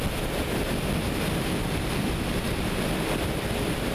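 Steady wind buffeting the microphone on a moving motorboat, with the boat's motor running underneath.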